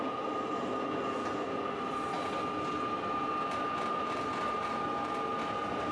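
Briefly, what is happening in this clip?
JR Kyushu 817-series electric train running, heard inside the cab: a steady high-pitched squeal from the wheels on curving track, with scattered clicks from the rail joints.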